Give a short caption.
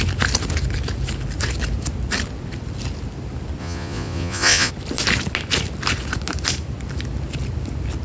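Store-bought slime being handled, stretched and squished.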